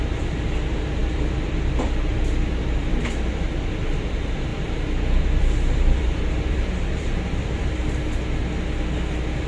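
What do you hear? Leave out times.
Volvo B9TL double-decker bus's Volvo D9A diesel engine and Voith DIWA automatic gearbox running under way, a steady low drone with a steady hum above it, heard from inside the upper deck.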